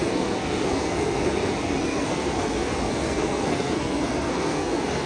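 Fast mountain river rushing over rocks and rapids, a steady, even roar of white water with no breaks.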